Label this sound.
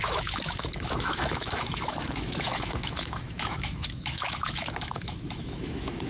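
water splashing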